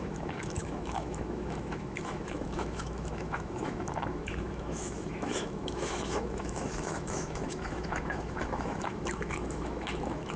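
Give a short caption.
Close-miked chewing of pan-fried Spam with rice and stir-fried kimchi.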